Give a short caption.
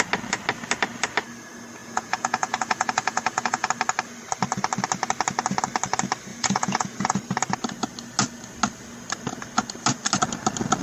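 Gamesir G7 SE Xbox controller's buttons being clicked rapidly and repeatedly, first the left thumbstick press and later the shoulder bumper.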